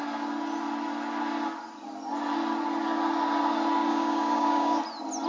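A steam locomotive's chime whistle blowing: a long blast, a second long blast, a short one, and then another long blast starting at the end.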